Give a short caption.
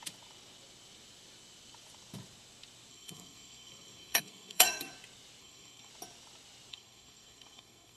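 An egg being beaten in a ceramic bowl.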